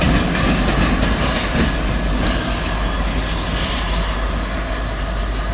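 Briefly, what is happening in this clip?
A locomotive-hauled train rolling slowly past over points and rail joints, wheels clicking steadily.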